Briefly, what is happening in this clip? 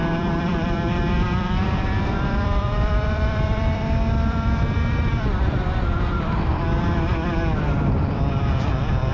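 100cc two-stroke kart engine at racing speed, heard from on board.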